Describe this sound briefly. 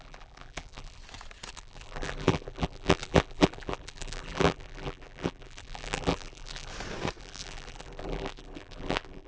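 Close-miked crunching and crackling of frozen purple shaved ice being bitten and chewed, a dense run of crisp crackles.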